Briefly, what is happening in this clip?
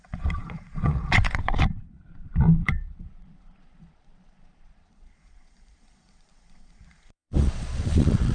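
Rustling, bumping and handling noise from a body-worn camera held against tall marsh grass. It is uneven.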